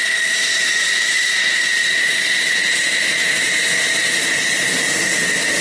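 F-16 fighter jet taxiing, its jet engine running at low power with a loud, steady high whine over a rushing noise.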